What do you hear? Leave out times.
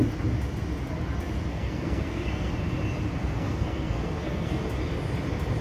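Light-rail tram running at speed, heard from inside the passenger cabin: a steady low rumble of wheels on rails.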